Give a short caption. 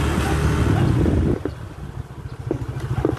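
A small motor scooter's engine running under way, its note rising and easing off several times as the throttle is worked.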